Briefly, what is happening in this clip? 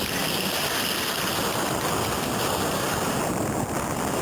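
Wind rushing over the microphone of a skier's camera on a fast descent, mixed with the scrape of skis on hard-packed snow.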